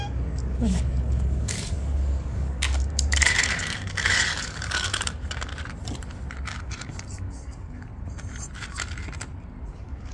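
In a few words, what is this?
cat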